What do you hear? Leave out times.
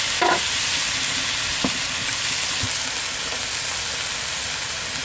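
Diced tomatoes and peppers sizzling in a wide flat iron pan, stirred with a wooden spatula that scrapes and knocks against the pan.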